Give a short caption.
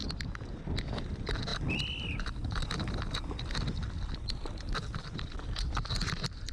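Mountain bike clattering and rattling at speed over a rough, wet dirt trail, with constant sharp knocks from the wheels and frame over a heavy rumble of wind on the camera microphone.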